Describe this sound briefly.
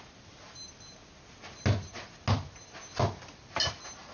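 Football being juggled by foot.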